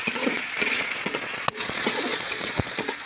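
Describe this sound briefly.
Chopped tomatoes and onions sizzling in hot oil in an aluminium kadhai, stirred with a steel spatula that scrapes and clinks against the pan.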